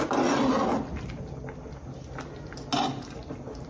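Steel ladle stirring thick rice pudding in an aluminium pot, scraping and clinking against the pot, with a sharper clink about three seconds in.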